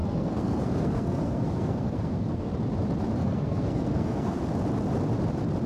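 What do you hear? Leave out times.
Steady noise aboard a moving ferry: the drone of its engine mixed with wind on the microphone and the wash of water past the hull, with no change in pace.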